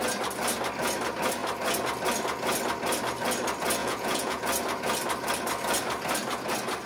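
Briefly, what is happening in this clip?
IPM 2000 closed-type steel buckle machine running steadily at production speed, its tooling forming steel strapping buckles. The sound is a rapid, even train of metallic clicks over a steady machine hum.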